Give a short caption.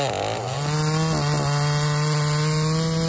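Petrol chainsaw cross-cutting a dead elm log.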